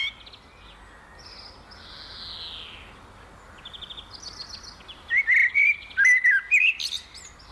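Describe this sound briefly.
Male common blackbird singing: repeated phrases of low, fluty warbling notes, each trailing off into a higher, softer squeaky twitter.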